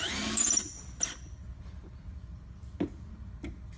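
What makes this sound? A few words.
power drill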